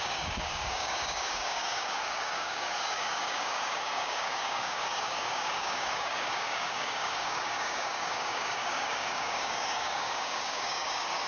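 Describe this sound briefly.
Handheld hair dryer blowing steadily at a constant pitch, drying fresh paint.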